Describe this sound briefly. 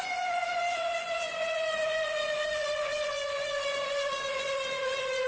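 Rebar threading machine's rotating chaser die head cutting a thread onto a TMT bar, with coolant spraying. A loud whistling squeal runs throughout, slowly falling in pitch and growing louder as the cut goes on.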